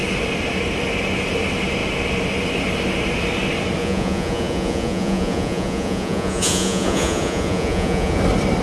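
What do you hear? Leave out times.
SMRT C151 metro train pulling into a station and slowing to a stop: a motor whine falls in pitch as it slows.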